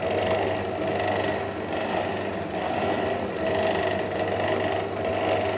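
Electric dough sheeter running, its motor humming and rollers whirring steadily as pizzeta dough balls are fed through to be flattened; the whirr swells and fades about once a second.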